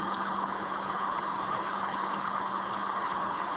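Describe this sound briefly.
Small waves of lake water lapping and washing against shoreline rock, a steady watery wash with scattered small splashes.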